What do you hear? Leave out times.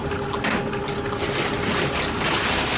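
Scattered knocks and rustles of things being handled.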